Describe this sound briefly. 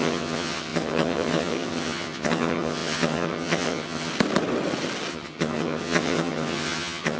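A fireworks battery firing a rapid, continuous volley of shots and aerial bursts.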